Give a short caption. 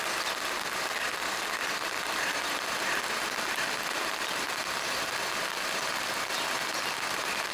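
Steady rain falling and pattering.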